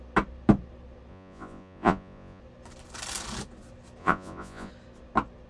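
Tarot cards being shuffled by hand: several sharp card taps and a brief swish of sliding cards about two and a half seconds in.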